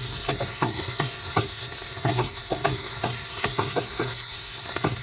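Chopped onions sizzling in butter in a stainless steel pan. A wooden spatula stirs them, scraping and knocking against the pan about three times a second. The onions are being fried until pink.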